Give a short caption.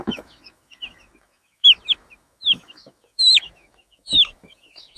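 Four-week-old chicken chick peeping: short, high, falling cheeps, repeated.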